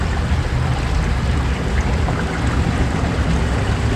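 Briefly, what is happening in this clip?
Steady rushing of water flowing in a koi pond, with a low rumble underneath.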